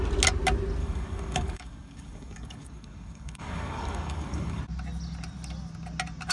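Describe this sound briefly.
Small metal clicks and clinks of screws, a screwdriver and a steel anti-theft bracket on a car radio's metal chassis as the bracket's screws are taken out.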